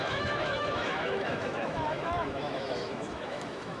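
Several overlapping voices calling and chattering outdoors, thin and distant, from around a rugby pitch.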